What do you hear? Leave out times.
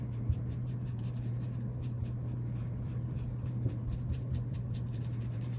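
Ink blending tool's foam sponge dabbing and rubbing distress ink onto paper: faint repeated soft taps and scratchy rubs.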